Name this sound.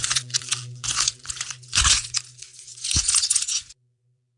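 cow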